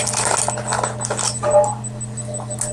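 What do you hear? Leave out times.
Light clicking and tapping on a laptop, in a few quick clusters of short clicks, over a steady low electrical hum.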